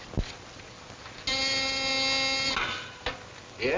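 An electric buzzer sounds steadily for about a second and cuts off with a sharp click. A fainter click follows shortly after.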